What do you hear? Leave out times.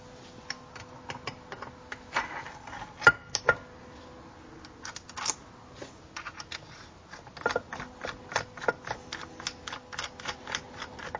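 Steel parts of a crankshaft installer tool (threaded rod, sleeve and nut) clicking and clinking as they are turned and threaded together by hand.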